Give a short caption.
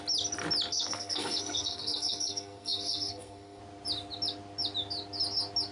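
Baby chicks peeping continuously: short, high cheeps that fall in pitch, coming in quick runs of several at a time.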